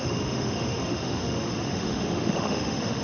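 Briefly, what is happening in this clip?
Steady chorus of night insects singing in a continuous high, even drone, over a low steady hum.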